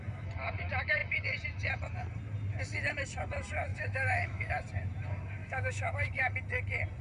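An elderly woman speaking Bengali, in continuous speech, over a steady low hum.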